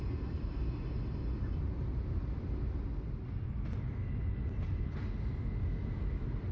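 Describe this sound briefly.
Koleje Mazowieckie EU47 electric locomotive pulling out with its train: a steady, loud low rumble of the train running on the track.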